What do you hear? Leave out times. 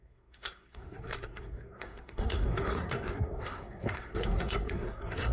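Handling noise on a 12 V lead-acid battery top: sharp plastic clicks and rustling as gloved hands fit the cell caps back into the filler holes and move the carry strap.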